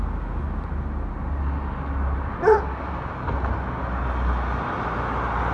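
A fire department brush truck approaches along the street, its engine and tyre noise growing toward the end, with no siren sounding. A dog barks once, sharply, about two and a half seconds in.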